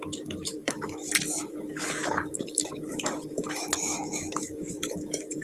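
Close eating sounds of rice and fish curry eaten by hand: wet chewing and the squish of fingers working rice into curry, with many small irregular clicks.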